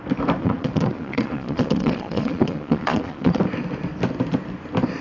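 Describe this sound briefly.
Handling noise: scattered knocks, taps and clatter of parts being moved about.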